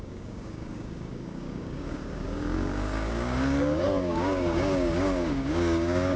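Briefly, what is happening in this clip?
KTM Duke 200's single-cylinder engine pulling away and accelerating through the gears.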